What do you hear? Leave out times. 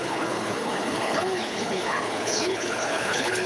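JR Joban Line commuter electric train running out along the platform and picking up speed. Its motors give a slowly rising whine over loud rolling wheel noise, with a few clacks over rail joints and some wheel squeal.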